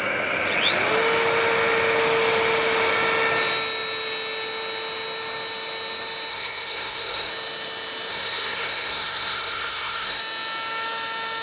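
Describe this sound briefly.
Compact plunge router running at full speed with a steady high whine as it cuts a groove in a wooden box side.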